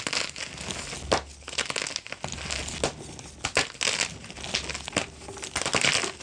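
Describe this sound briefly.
Blocks of gym chalk being snapped and crushed in the hands: a continuous dry crunching and crackling broken by many sharp snaps.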